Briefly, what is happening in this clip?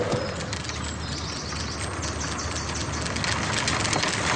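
A bicycle being ridden.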